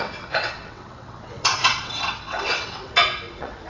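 Irregular metal clinks and clanks of bolts and hand tools against a steel aftermarket rear bumper and its frame mounts as it is lined up and bolted on, each strike with a short ring.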